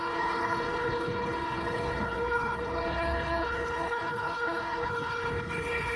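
Several horns held in long steady notes, stuttering off and on partway through, over the shouting and cheering of a crowd of children.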